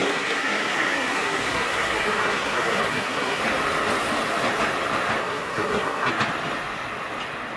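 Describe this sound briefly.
Long Island Rail Road electric multiple-unit train pulling out of the station and gathering speed.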